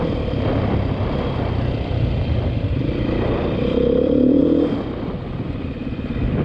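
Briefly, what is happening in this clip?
Beta 500 RR-S single-cylinder four-stroke dirt bike engine under way, its pitch rising and falling as the throttle opens and closes through the gears.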